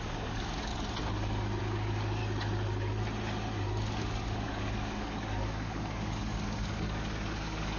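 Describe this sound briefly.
Diesel engines of a JCB backhoe loader and a tractor running close by, a steady low drone.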